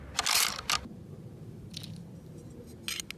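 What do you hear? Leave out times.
Brass .30-06 cartridges and a steel en bloc clip for an M1 Garand being handled and loaded.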